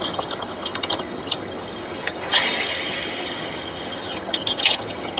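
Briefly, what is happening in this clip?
Fishing reel during a cast: a few light clicks and rattles as the rod and reel are handled.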